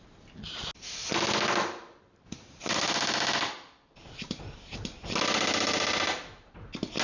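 Pneumatic rivet gun fitted with a mushroom set, driving rivets in four short bursts of rapid hammering with pauses between, as stiffener rivets are hand-bucked through an RV-7 elevator skin.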